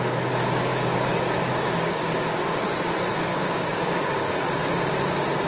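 Steady cabin noise inside a moving car: road and engine hum with a fan-like hiss. The low hum steps up slightly in pitch about two seconds in.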